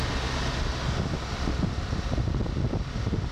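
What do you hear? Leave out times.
Motorcycle cruising at highway speed: a steady engine drone under a loud rush of wind over the microphone.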